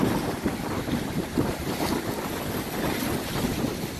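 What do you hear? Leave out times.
Choppy lake water lapping and splashing against a grassy bank, with wind buffeting the microphone.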